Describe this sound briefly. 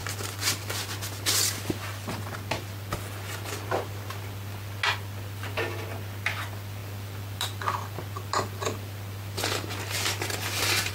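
Scattered soft clicks, taps and rustles of hands handling records and a Sanyo TP 388 turntable's platter and spindle.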